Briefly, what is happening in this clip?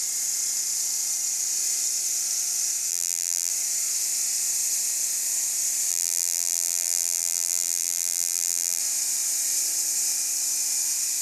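2003 Marmo Elettromeccanica Dynamica monobloc bridge saw cutting a stone slab with its diamond blade. It makes a loud, steady high hiss with a running hum of tones beneath that drift slowly in pitch.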